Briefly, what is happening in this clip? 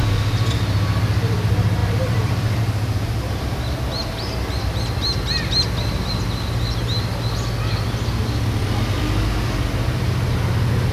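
Steady low mechanical hum.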